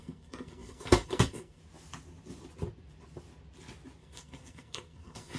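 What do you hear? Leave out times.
A cardboard shipping box being opened and unpacked by hand: scattered rustling and scraping, with a few sharp knocks.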